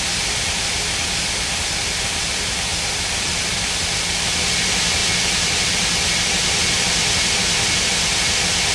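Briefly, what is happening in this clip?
A steady wash of noise with faint held tones underneath: a droning noise passage in a post-rock/screamo album track. The noise thickens and thins.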